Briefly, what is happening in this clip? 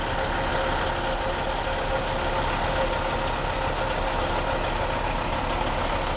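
Heavy diesel engine running steadily at idle.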